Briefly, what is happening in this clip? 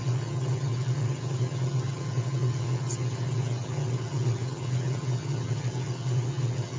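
Steady mechanical hum: a strong low drone with fainter higher tones and a hiss above it.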